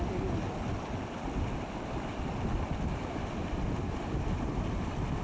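Loud, steady rushing noise with wind buffeting the microphone.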